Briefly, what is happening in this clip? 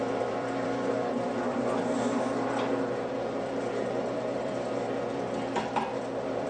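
Craftsman drill press motor running steadily.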